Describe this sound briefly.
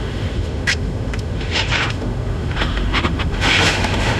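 Sharp clicks and crinkling from takeout food boxes and a plastic bag being handled.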